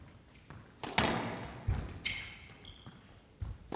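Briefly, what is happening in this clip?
Squash rally: the ball smacking off rackets and the walls in a dozen or so sharp, irregular hits.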